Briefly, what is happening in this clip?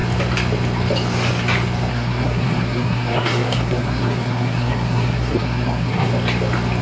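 Aquarium filter running in a new goldfish tank: a steady low hum, with water trickling back into the tank in small, irregular drips and splashes.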